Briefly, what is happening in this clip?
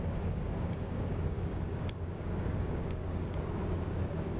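Road and engine noise inside a moving vehicle at highway speed, with wind on the microphone and a steady low drone.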